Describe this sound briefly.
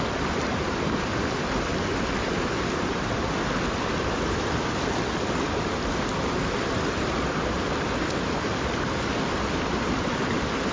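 Rushing water of a rocky stream rapid, a steady, unbroken rush.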